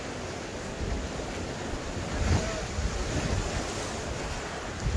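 Strong wind buffeting the microphone over sea waves washing against a rocky breakwater. There is a short louder thump about halfway through.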